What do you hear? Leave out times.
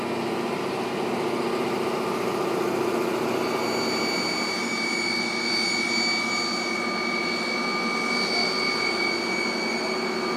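Jet aircraft turbine noise: a steady hum with a held whine that builds slowly in loudness.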